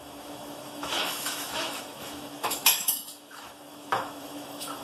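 Metal spoon clinking and scraping against a tin can and a cooking pan as tomato paste is spooned out, with a few sharp clinks about three seconds in and a single knock about a second later. A faint steady hum runs underneath.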